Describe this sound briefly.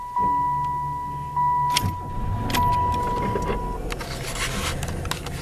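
A 1996 Oldsmobile Cutlass Supreme being started from the driver's seat.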